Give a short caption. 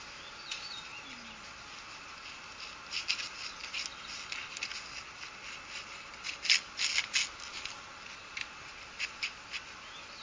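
Newspaper crackling and rustling as it is handled and pushed down onto the edges of two carbon steel knives clamped in a vise, the blades slicing through the paper.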